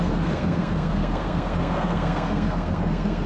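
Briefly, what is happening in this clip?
Yamaha GP1800R SVHO jet ski's supercharged four-cylinder engine running steadily at low speed, a low even hum, with water and wind noise over it.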